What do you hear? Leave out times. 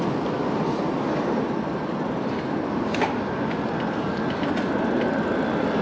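Steady rushing noise of wind and road traffic while riding an e-bike.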